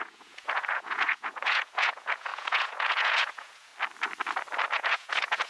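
Gusty wind with irregular rustling, coming and going in quick bursts.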